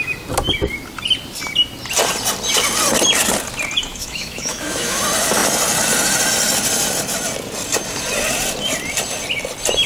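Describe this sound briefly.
Small birds chirping off and on, with scattered sharp knocks and scuffs.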